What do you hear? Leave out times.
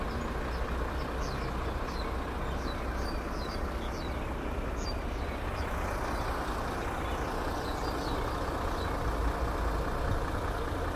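Heavy truck diesel engine idling steadily, a constant low rumble.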